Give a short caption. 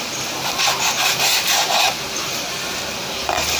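A knife sawing through a very crispy slice of toasted garlic bread on a wooden cutting board.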